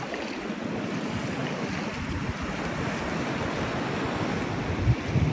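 Small waves washing onto a sandy shore, a steady surf hiss, with wind bumping the microphone a few times near the end.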